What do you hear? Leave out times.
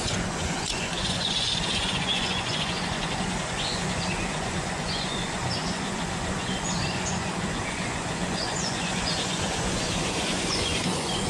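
Outdoor ambience with small birds chirping on and off over a steady low hum.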